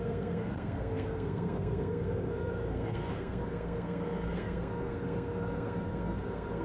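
Steady running noise of a Long Island Rail Road M7 electric railcar heard from inside its restroom: a rumbling hiss with a steady hum, broken by a few faint clicks.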